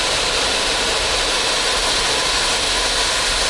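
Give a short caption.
Aircraft engine noise heard from inside an aircraft cabin in flight: a loud, steady drone with a few constant tones over it.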